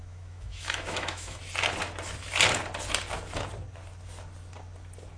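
Rustling, crinkling handling noise in three or four bursts between about a half and three and a half seconds in, over a steady low hum.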